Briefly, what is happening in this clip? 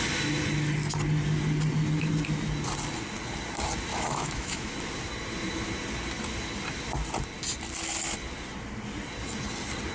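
Soft handling and eating sounds of a layered gummy hamburger jelly candy being picked up, held at the mouth and pulled apart, with a few sharp clicks over a steady low rumble.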